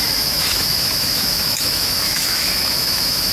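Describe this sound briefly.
Steady high-pitched drone of insects, holding one pitch, with occasional faint short calls and a few soft clicks or rustles.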